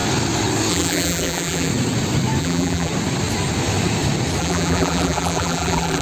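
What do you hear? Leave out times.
Loud, steady engine drone: a dense roar with a low hum underneath, holding even throughout.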